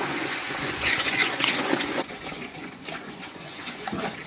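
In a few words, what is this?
cooking pot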